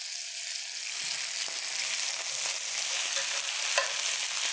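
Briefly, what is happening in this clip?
Boneless chicken thighs sizzling steadily in hot olive oil as they brown in a cast-iron skillet.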